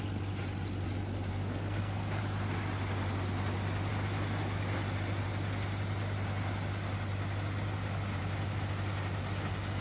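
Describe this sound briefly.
Vintage farm tractor engine running steadily under load as it pulls a working corn picker through standing corn, a constant low hum with the picker's machinery clatter over it.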